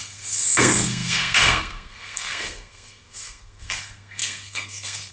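Irregular knocks and scuffs of movement in a room, loudest in a cluster about a half to one seconds in, over a steady low hum.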